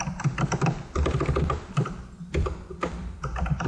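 Typing on a computer keyboard: an irregular run of keystrokes with a few short pauses.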